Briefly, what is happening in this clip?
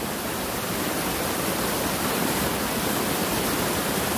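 Steady rushing of a shallow river running over rocks.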